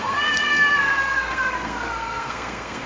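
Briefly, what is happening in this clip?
Two cats yowling at each other in a territorial standoff.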